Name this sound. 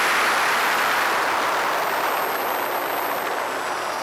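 motorcycle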